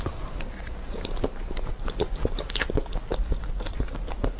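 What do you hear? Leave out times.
Close-miked eating of soft soy-milk box cake: a steady run of wet mouth clicks and chewing, with the metal spoon scooping from the plastic box.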